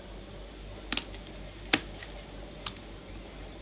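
A few light clicks of small plastic art supplies being handled: three sharp clicks roughly a second apart, the middle one loudest, over a faint steady hum.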